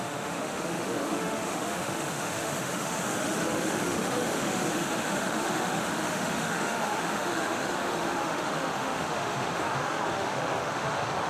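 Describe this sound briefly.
G scale model freight train (USA Trains F3 diesel units running on track power, with a long string of freight cars) rolling past close by with a steady rumble.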